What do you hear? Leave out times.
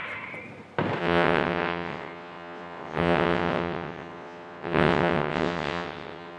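Daytime aerial fireworks.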